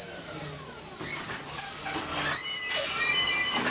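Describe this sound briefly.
Mack automated side-loader garbage truck working a curbside pickup. Its engine drops in pitch as it pulls up, with air-brake hiss.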